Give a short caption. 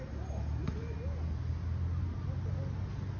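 Outdoor background at a basketball court.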